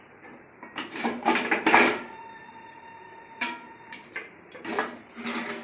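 Aluminium cookware clinking and knocking as the pot holding the baked pizza is handled: a few separate metallic knocks, the loudest about one and a half seconds in, leaving a brief ringing tone.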